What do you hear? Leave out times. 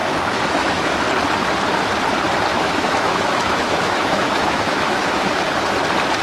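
Small rocky woodland brook flowing over stones in a low cascade: a steady, faint rush of running water.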